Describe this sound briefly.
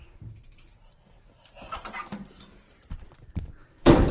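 Scattered knocks and rustles.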